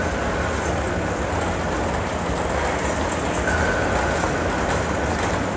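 Steady low rumble and hiss of a moving vehicle, with a faint high tone about three and a half seconds in that lasts about a second.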